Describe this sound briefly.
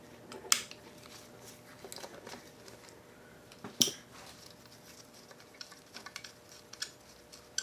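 Irregular metallic clicks and clinks of a socket ratchet and steel bolts being worked on an old Tecumseh small-engine crankcase, with a few louder clanks of tools and parts against metal.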